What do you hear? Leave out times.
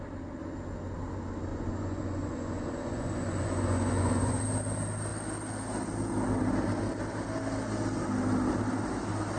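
Class 185 diesel multiple unit pulling away and passing close by. Its diesel engine note builds and grows louder, with a high whine that climbs steadily in pitch as the train gains speed.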